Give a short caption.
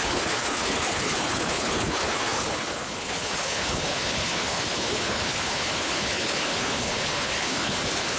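A large waterfall pouring down steep rock slabs: a loud, dense, steady rush of falling water.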